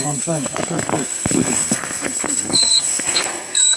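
Russian hound whining as it begs for food, with low indistinct voices.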